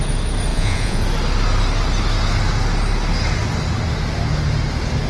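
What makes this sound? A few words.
bus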